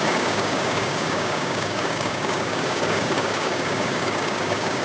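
Steady rain falling, heard from inside a car: an even hiss with no single drops standing out.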